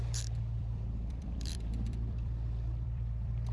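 Boat engine running with a steady low drone, heard close on the microphone, with two brief hissing bursts about half a second and just under two seconds in.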